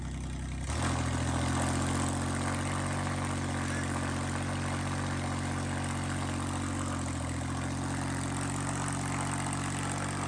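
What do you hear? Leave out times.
Suzuki Samurai's four-cylinder engine pulling under throttle while rock crawling.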